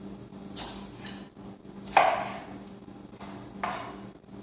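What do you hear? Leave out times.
Chef's knife chopping small red sweet peppers on a cutting board.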